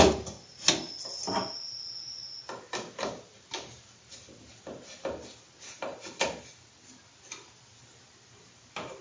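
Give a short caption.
Scattered light clicks and knocks of a plastic smoke-detector base plate being fitted against a ceiling electrical box and screwed on with a screwdriver.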